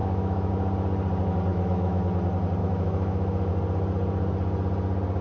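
Airboat engine and propeller running steadily at speed, a loud, even engine note that cuts off suddenly near the end.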